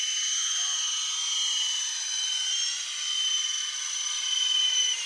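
Large toy RC helicopter hovering: a steady high-pitched whine from its motor and rotors. The pitch dips slightly about three seconds in and drops a little near the end.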